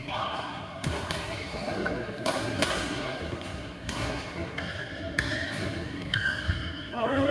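Badminton rally: rackets striking a shuttlecock in sharp cracks roughly a second apart, echoing in a large hall.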